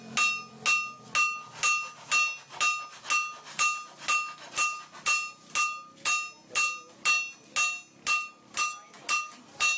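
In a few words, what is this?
hammer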